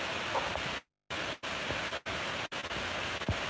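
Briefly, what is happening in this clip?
Steady hiss of background noise, cut by a few brief dropouts where the sound goes dead.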